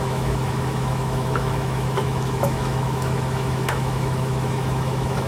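Spatula stirring thick mashed beans and chorizo in a pan, with a few light clicks of the spatula against the pan, over a steady low hum.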